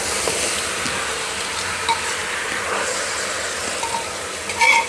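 Jackfruit curry sizzling in an aluminium pressure cooker while a spoon stirs and scrapes through it, with a short clink against the pot about five seconds in.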